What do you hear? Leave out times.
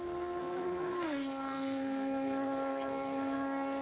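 Kawasaki Z900 inline-four with an Akrapovic exhaust, revved in a run of quick blips that rise and fall back to idle.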